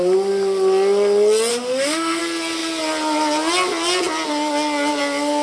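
Motorcycle engine held at high revs during a burnout, the rear tyre spinning on the pavement. The revs climb sharply about one and a half seconds in, then hold steady.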